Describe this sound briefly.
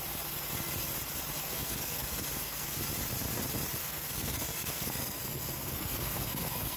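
Homemade band sawmill running, its blade ripping teak timber into boards.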